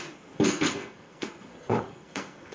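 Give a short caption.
Household cleaning noises.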